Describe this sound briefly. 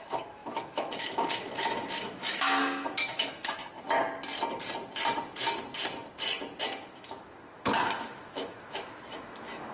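Socket wrench ratcheting in short, irregular strokes as a brake caliper mounting bracket bolt is backed out, with metal-on-metal clicking and scraping.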